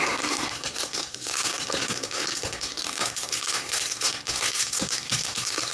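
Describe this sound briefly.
Plastic packaging crinkling and rustling in an irregular run of crackles as shopping is rummaged through and a plastic candy bag is handled.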